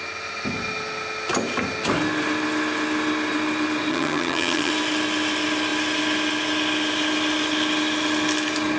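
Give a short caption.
Behringer HBP360A automatic bandsaw running with a steady mechanical hum.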